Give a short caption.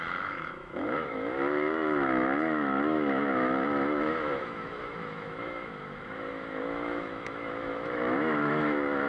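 Honda CRF250 single-cylinder four-stroke motocross engine heard from a camera on the bike, revving hard and falling back again and again as the throttle is worked over the track.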